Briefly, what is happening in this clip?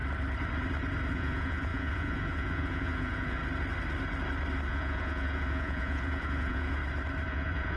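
Quarter midget race car's small single-cylinder engine running steadily at racing speed, heard up close from on board the car, with a heavy low rumble underneath.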